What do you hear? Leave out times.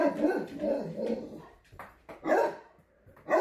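Dog barking excitedly.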